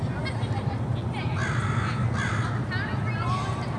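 Birds calling outdoors: two or three harsh, raspy calls in the middle, with a few short chirps around them, over a steady low hum.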